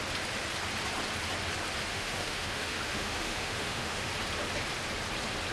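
Heavy rain from a tropical-storm squall, a steady downpour hissing on pavement and the surroundings.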